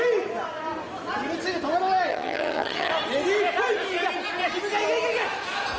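Kickboxing crowd and cornermen shouting, several voices calling out at once over each other.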